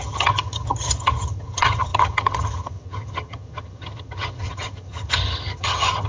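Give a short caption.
Electric drill boring a hole through a square aluminium bar.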